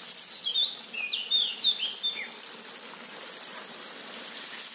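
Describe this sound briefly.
Hot oil sizzling steadily in a cast-iron kazan as pieces of meat deep-fry. Birds chirp over it in busy bursts.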